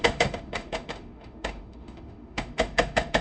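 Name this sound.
blender jar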